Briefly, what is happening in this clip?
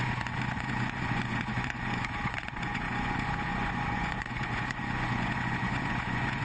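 Sport motorcycle's engine running at a steady cruise under heavy wind and road noise.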